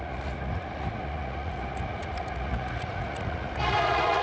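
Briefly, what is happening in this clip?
Norfolk Southern EMD SD70ACe diesel locomotive approaching with a low engine rumble.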